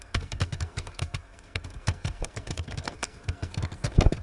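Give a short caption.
Typing on a computer keyboard: irregular keystroke clicks in quick runs.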